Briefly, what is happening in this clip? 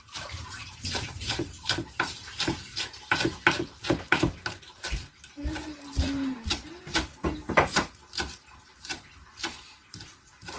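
Kitchen knife chopping green onions on a wooden cutting board.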